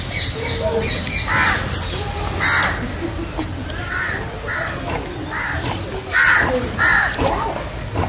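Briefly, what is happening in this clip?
Crows cawing.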